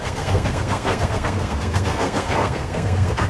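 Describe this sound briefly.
Fiat Ducato camper van climbing a steep, washed-out dirt track: the engine hums steadily under load while the body and tyres clatter and knock irregularly over ruts and loose gravel, the wheels slipping for grip on the slope.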